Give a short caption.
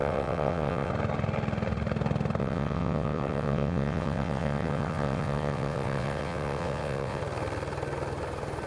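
Eurocopter Écureuil helicopter flying in low and settling onto the field: a steady beat of main rotor blades over a continuous turbine rush.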